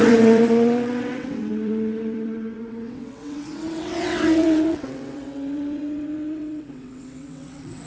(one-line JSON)
{"title": "Jacksons Ln, Scarborough, UK - gold cup 2022 ... classic s'bike practice ...", "date": "2022-09-16 10:39:00", "description": "the steve henshaw gold cup 2022 ... classic superbike practice ... dpa 4060s clipped to bag to zoom h5 ...", "latitude": "54.27", "longitude": "-0.41", "altitude": "144", "timezone": "Europe/London"}